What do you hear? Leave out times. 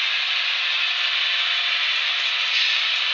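Long model freight train rolling up a track helix, its many wagon wheels on the rails making a steady rushing rumble.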